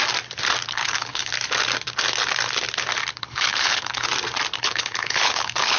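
Clear plastic bag of lace trims crinkling unevenly as hands turn it over and pull it open.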